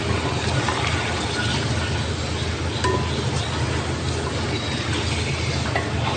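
Wooden spatula stirring chunks of parboiled beef and spice powder in a clay cooking pot, over a low steady sizzle of the meat frying in oil, with a few faint clicks of the spatula against the pot.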